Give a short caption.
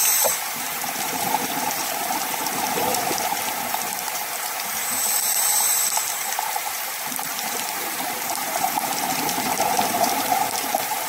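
Scuba diver breathing through a regulator, heard faintly through an underwater camera housing.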